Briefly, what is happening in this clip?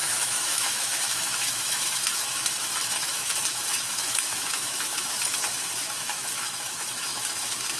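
Tocino (sweet cured pork) hitting a hot nonstick frying pan and sizzling.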